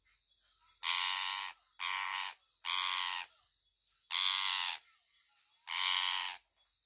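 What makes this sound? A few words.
parakeet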